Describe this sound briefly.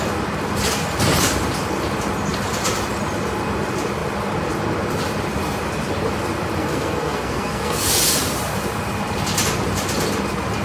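Inside a city transit bus: a steady engine drone with a low hum, broken by occasional sharp rattles and knocks from the bus's fittings.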